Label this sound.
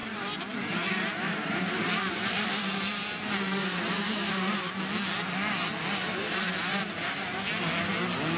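dirt bike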